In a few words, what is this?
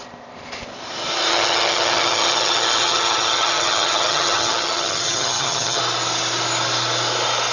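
track saw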